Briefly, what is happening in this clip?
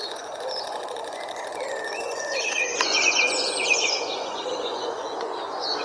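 Small birds chirping and singing in many short, high-pitched phrases, over a steady background hiss.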